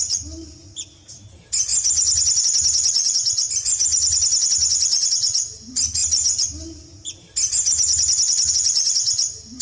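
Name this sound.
sunbird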